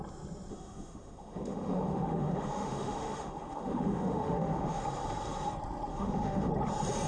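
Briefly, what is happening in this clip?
Underwater sound of scuba diving: regulator breathing.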